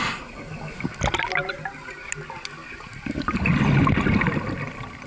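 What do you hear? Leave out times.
Scuba diver breathing through a regulator underwater: a short hiss on each inhale.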